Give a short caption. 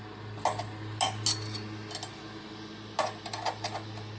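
Irregular metallic clinks and clicks of a wrench and steel winding bar working the set screws on a garage door torsion spring's winding cone as they are loosened, the first clink ringing briefly. A steady low hum runs underneath.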